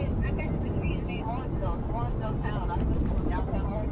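Steady low rumble of a car's engine and road noise heard inside the cabin while driving, with a voice talking over it.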